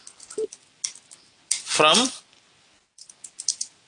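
Computer keyboard being typed on: a few faint, scattered key clicks, in two short runs with a gap between them.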